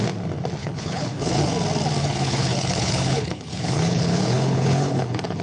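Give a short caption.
Demolition derby truck engines revving hard, their pitch rising and falling over and over as the trucks push against each other.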